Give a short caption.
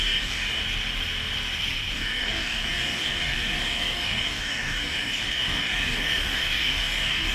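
Can-Am Renegade 570 ATV's V-twin engine running under way.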